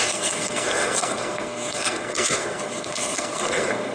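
Panini Totally Certified hockey trading cards being slid and flipped through by hand: faint rustles of card stock with scattered light clicks, the sharpest about halfway through.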